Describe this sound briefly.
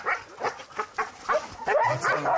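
A team of harnessed sled dogs barking and yelping excitedly, several at once, in a rapid unbroken string of calls, some sliding up in pitch: the impatient pre-start clamour of dogs eager to run.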